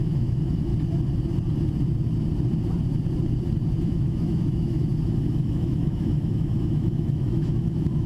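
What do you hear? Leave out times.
Steady in-flight cabin noise of a Boeing 777-300ER: a low rumble of airflow and GE90-115B engine drone, with faint steady high tones above it, as the jet descends slowly in a holding pattern.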